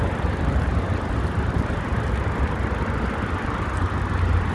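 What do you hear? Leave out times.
Riding a bicycle: wind buffeting the microphone and tyres rolling over rough, cracked asphalt.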